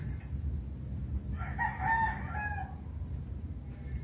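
A rooster crowing once, starting about one and a half seconds in and lasting just over a second, over a low steady rumble.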